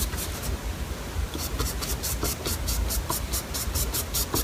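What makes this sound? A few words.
paintbrush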